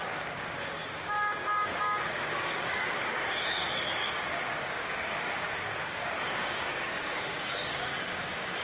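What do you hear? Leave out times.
Busy city road traffic with vehicles honking.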